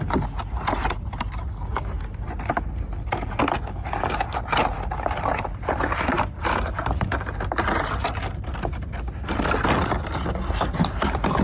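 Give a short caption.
Handling noise from a new Bosch AeroEco flat wiper blade and its plastic packaging: irregular plastic clicks and snaps, with scraping and crinkling.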